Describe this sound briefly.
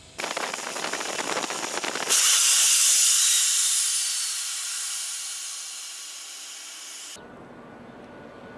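Launch of a ScanEagle drone from its pneumatic catapult.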